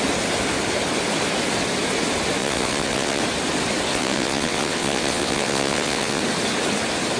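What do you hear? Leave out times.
River water rushing over rocks in a fast, shallow riffle: a steady, even rush of flowing water.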